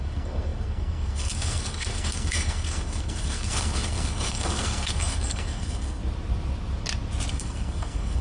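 Dry leaf litter and palmetto fronds crunching and rustling underfoot, a run of sharp crackles from about one and a half seconds in to about six, with a few more near the end. A steady low rumble lies underneath.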